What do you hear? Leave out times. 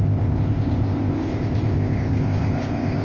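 An engine running steadily at idle, a low even hum that holds unchanged, with street traffic around it.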